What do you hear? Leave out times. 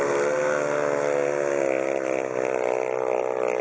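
Speedway motorcycle's single-cylinder 500 cc methanol engine racing around the dirt oval, its pitch rising and falling repeatedly as the throttle is worked through the bends and straights.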